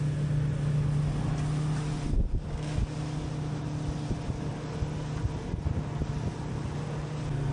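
Outboard motor pushing a small aluminium boat at speed, a steady engine drone over wind rumble on the microphone. Near the end the engine note falls and fades as the throttle is backed off.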